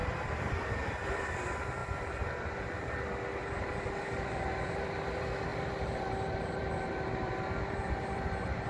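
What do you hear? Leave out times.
Farm machinery diesel engine running steadily under load, a low rumble with a steady whine over it.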